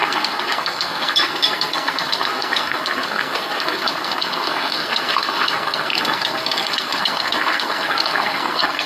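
Wire whisk beating a thick cornstarch slurry in a glass bowl, working out the lumps: many light, irregular ticks of the wires against the glass over a steady hiss.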